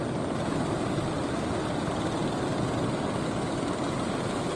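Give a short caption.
Engines of several fishing boats running steadily at sea, blended with the wash of breaking surf.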